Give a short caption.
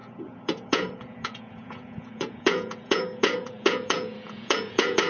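A short metal pipe knocking along the cut edge of a sheet-steel oil tin to fold it over: sharp metallic knocks, each ringing briefly.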